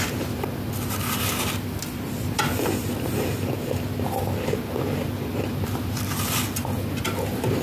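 Freezer frost being bitten and chewed close up: crisp crunching with a few sharp cracks, the loudest about two seconds in.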